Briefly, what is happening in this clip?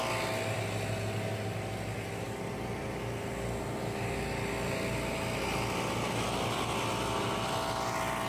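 Several gas-powered leaf blowers running together: Stihl backpack blowers and a wheeled walk-behind blower, a steady engine note with a rushing of air. The pitch swells and falls a few times as throttles change.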